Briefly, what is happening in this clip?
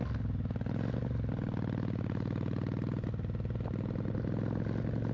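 Motorcycle engine running under way.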